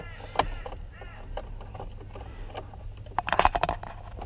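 Scattered clicks and knocks from handling a car's steering-wheel airbag module as it is worked loose after its Torx screws are backed out, with a louder flurry of knocks about three and a half seconds in and another near the end.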